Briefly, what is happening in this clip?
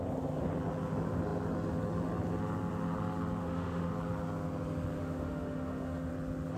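Airboat's engine and air propeller running at a steady drone.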